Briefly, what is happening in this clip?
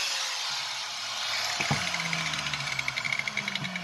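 Angle grinder with a cutting disc cutting a screwdriver slot into the steel head of a drill's chuck-retaining screw, with short dips in the grinding.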